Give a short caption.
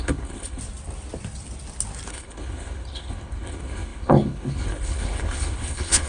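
Hands sprinkling coarse salt over a whole raw fish on a steel tray and rubbing it into the scales: soft pattering, rubbing and small clicks.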